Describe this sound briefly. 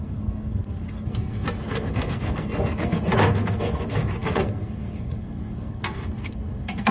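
A knife sawing crosswise through a king mackerel's flesh and backbone to cut steaks, heard as rasping strokes.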